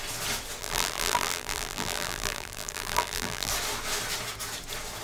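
Water splashing in a glass bowl as a hand moves and lifts raw cut potato sticks out of cloudy, starchy rinse water and into a second bowl.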